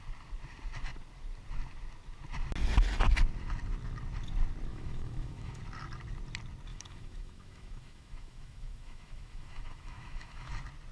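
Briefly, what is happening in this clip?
Close handling noise: rustling and small knocks over a steady low rumble.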